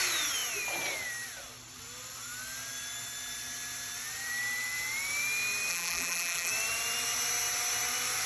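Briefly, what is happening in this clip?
Cordless drill whining as it spins a fidget spinner held in its chuck.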